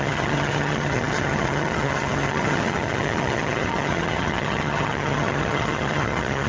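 Semi truck's diesel engine running steadily at low speed as the rig reverses a trailer into a loading dock.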